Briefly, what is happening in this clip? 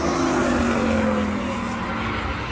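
Pickup race trucks' engines running at racing speed on a paved oval.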